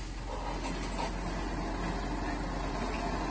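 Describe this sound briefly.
JCB 385 LC tracked excavator's diesel engine running steadily while its hydraulics move the boom and bucket.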